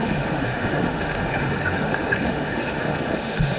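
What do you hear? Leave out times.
Underwater ambience on a coral reef dive: a steady muffled water noise with scattered sharp clicks, and a brighter hiss that swells and fades a few times.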